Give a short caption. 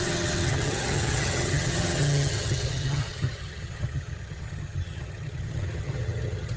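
Off-road 4x4 truck engine running at low revs.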